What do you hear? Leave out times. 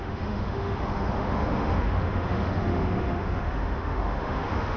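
Street traffic: cars driving past on a city road, a continuous rush of engines and tyres.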